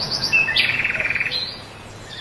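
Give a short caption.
Songbirds chirping and trilling in quick runs of repeated notes.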